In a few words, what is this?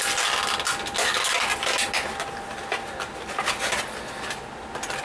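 plastic packaging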